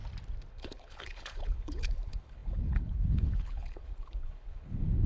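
A hooked trout splashing at the river surface while a landing net is dipped into the water to scoop it, with many short sharp splashes and drips. Wind buffets the microphone in a low rumble at the start and again near the end.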